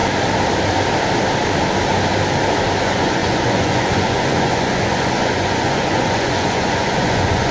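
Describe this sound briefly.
Heavy rain falling in a steady downpour, an even rushing noise that neither swells nor breaks.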